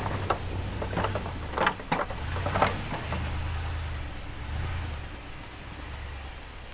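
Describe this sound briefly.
Pickup truck engine running as the truck pushes snow with a front plow.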